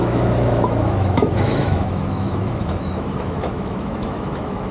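Busy street ambience with a low, steady engine hum that is strongest in the first couple of seconds, like a motor scooter running, and a few light clinks and clicks.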